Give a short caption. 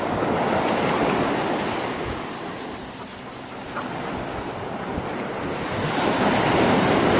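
Ocean surf breaking on a beach.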